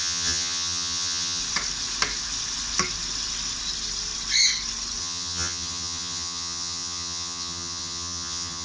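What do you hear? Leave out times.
Raw shrimp tipped into hot oil in a stainless steel frying pan.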